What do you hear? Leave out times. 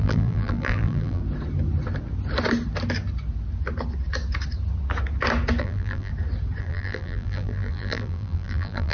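Nut driver unscrewing the 8 mm nuts that hold a string trimmer's air filter base: scattered light metallic clicks and ticks.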